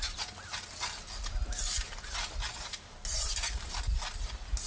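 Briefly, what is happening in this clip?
A spatula stirring chicken karahi in a wok on high heat: repeated clacks and scrapes of the utensil against the pan over the sizzle of the food, with low thumps from handling.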